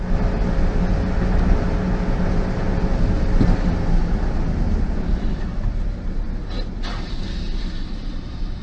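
Road, wind and engine noise inside a car travelling at highway speed: a loud, steady rumble, with two brief clicks about six and a half seconds in.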